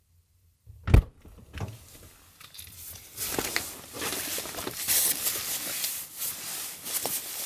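A single sharp thump, then footsteps rustling and crackling through dry, overgrown grass and brush.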